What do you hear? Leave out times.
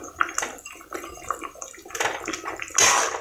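A spatula knocking and scraping against a cooking pan as fried chhena (cottage cheese) patties are slid into a simmering curry and pushed into the gravy.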